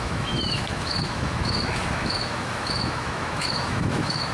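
A cricket chirping steadily, about two short chirps a second, over a low rumble.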